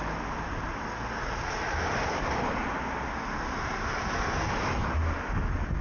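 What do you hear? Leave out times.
Road traffic: several cars pass in turn, each one swelling and fading, over a low steady rumble.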